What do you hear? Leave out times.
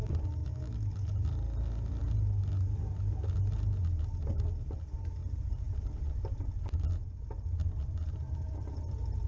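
Four-wheeler (ATV) engine running as it rides a rough trail, heard from a camera mounted on the front of the machine: a loud, steady low rumble with frequent knocks and rattles from the bumpy ground.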